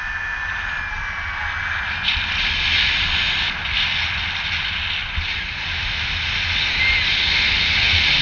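Airflow of paraglider flight rushing over the pilot's camera microphone: a steady hiss with an uneven low rumble.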